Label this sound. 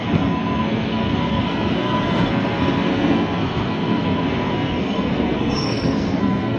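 train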